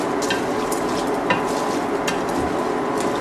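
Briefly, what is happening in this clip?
Rice, tomatoes and ginger being stirred in a steel pan, with the utensil scraping and clicking against the pan over a steady frying sizzle.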